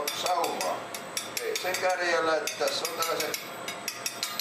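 Rapid light clinks and clicks, several a second, with people's voices talking.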